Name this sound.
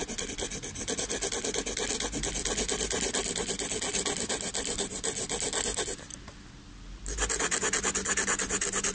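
pencil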